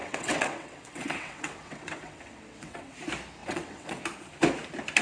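Scattered plastic clicks and knocks from an Epson L3210 printer's housing as its top section is handled and pressed into place, with two sharper knocks near the end.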